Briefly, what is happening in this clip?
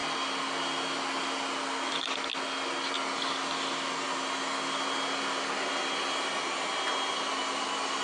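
Ecovacs Deebot T9+ robot vacuum running on carpet with a steady suction hum, its suction raised for carpet.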